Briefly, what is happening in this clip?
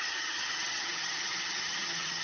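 Electric drill running steadily as its bit bores through a stack of twelve taped-together wooden ice cream sticks.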